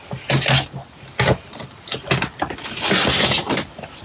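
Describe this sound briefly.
Polymer £5 banknotes being handled and counted: crisp crinkling and rustling broken by sharp clicks and snaps.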